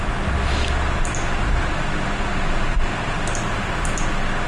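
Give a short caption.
Computer mouse clicks.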